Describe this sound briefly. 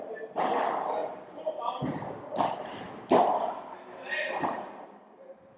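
A padel rally.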